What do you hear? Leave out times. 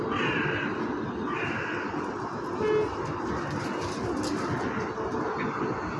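Steady city traffic noise.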